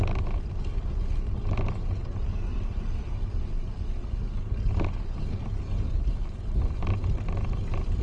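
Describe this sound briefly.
Wind buffeting the microphone during a bicycle ride: a steady low rumble, with a few short knocks scattered through.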